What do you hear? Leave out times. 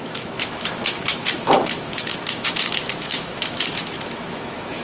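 3x3 Rubik's cube being turned fast by hand during a blindfolded solve: bursts of rapid plastic clicking and clacking, separated by short pauses as each sequence of moves is executed.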